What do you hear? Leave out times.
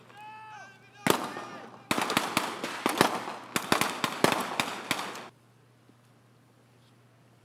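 Small-arms fire from a section of marines fighting through an enemy position.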